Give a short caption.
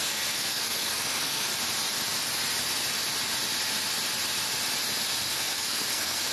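Wall saw running.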